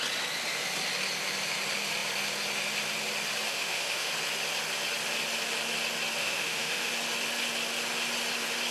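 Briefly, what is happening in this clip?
Small electric mini chopper with a motor head on a glass jar, running steadily as it purees basil and oil into pesto.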